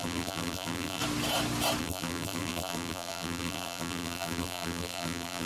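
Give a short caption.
Fingertips rubbing table salt back and forth on a wooden board.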